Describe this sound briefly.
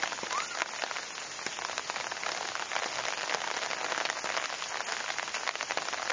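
Steady rain falling, an even hiss made of countless fine drop taps.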